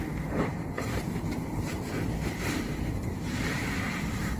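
A new foam car sponge squeezed and kneaded in thick soap lather: wet squelching with crackling, popping suds, swelling with each squeeze.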